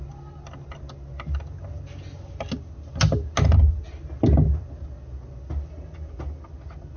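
Small clicks and taps of hands handling heavy battery cables and metal terminal connectors, with three louder knocks about three to four seconds in.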